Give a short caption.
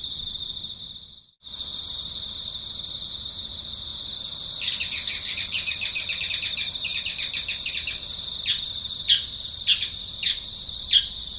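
Steady high-pitched insect drone with birds calling over it.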